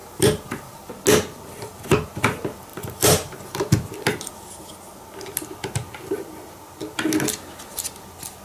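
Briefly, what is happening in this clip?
Plastic K'nex rods and connectors clicking and snapping into place by hand.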